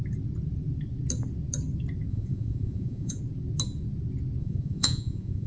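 Temperature probe clinking against the inside of a glass beaker as the water is stirred: five sharp clinks, two pairs and then one, over a steady low hum.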